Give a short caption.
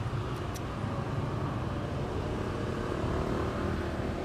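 Steady low rumble of distant vehicle traffic.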